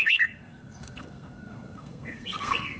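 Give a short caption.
Red-whiskered bulbul singing.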